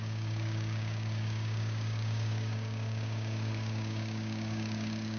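Gas-powered plate compactor running steadily, its small engine and vibrating steel plate tamping down the dug-out soil bed for pavers.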